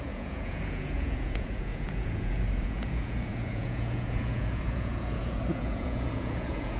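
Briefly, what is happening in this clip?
Steady street traffic with a low rumble.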